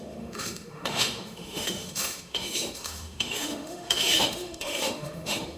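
Metal spatula scraping and knocking across an iron tawa in irregular strokes, gathering dry-roasted whole spices off the pan.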